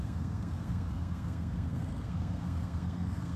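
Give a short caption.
Kubota DC-95 combine harvester's diesel engine and threshing gear running steadily while it cuts rice, a continuous low drone.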